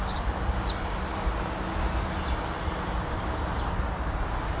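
Wind rumbling on the microphone outdoors, steady throughout, with a faint hum under it and a few short high chirps.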